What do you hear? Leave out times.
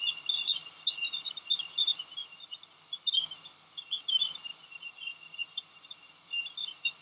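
Jupiter's electromagnetic emissions, recorded by NASA spacecraft instruments and converted into audible sound: a dense, rapid chirping in a narrow high-pitched band.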